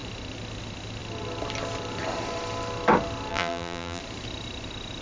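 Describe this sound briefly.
A man sipping and swallowing stout from a glass, faintly, over a steady low room hum.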